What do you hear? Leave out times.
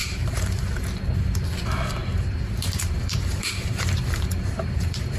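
Diagonal cutters snipping through an old rubber CV axle boot.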